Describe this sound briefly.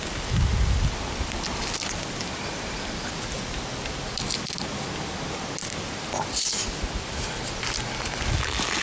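Small stones clicking against each other and the gravel as rocks are picked up and handled by hand: a dozen or so faint, sharp clicks scattered irregularly.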